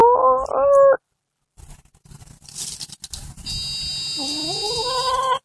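A hen calling twice. Each call is drawn out, rising in pitch and then holding for about a second: one at the start and another about four and a half seconds in.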